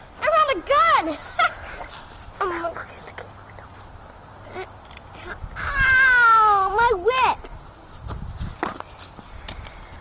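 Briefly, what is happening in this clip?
A boy's high-pitched wordless vocal outbursts.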